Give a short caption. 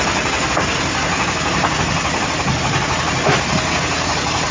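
Homemade band sawmill running, its blade ripping a teak board lengthwise.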